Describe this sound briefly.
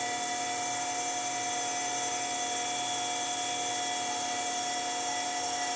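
Small lathe spindle motor running at a steady speed with a steady whine, spinning a stainless-steel ring core in a collet chuck while wet polishing paper is held against the ring.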